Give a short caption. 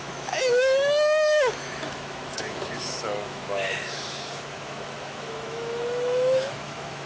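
A woman squealing and crying out with delight in three long high cries.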